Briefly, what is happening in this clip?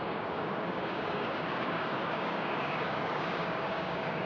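Jet engines of a landing Boeing 787-8 Dreamliner at low approach power, a steady rushing roar with a faint steady whine through it as the airliner touches down.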